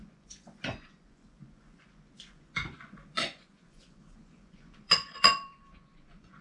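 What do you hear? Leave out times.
Metal spoons and forks clinking and scraping against ceramic plates and bowls during a meal, in irregular, quick, sharp clinks.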